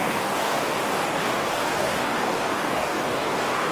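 Mountain river rushing over a rocky bed, a steady loud sound of running water.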